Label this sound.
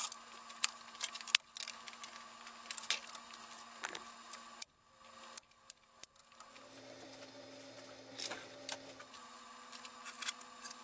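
wood lathe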